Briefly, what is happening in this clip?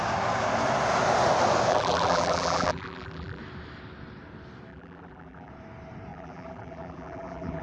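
Highway traffic passing close by: heavy trucks and cars go by one after another.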